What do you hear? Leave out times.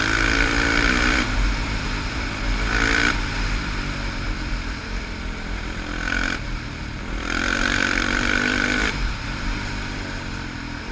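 Sport quad (ATV) engine running hard, revving up and easing off again and again with the throttle, over a low rumble of wind and tyres on gravel.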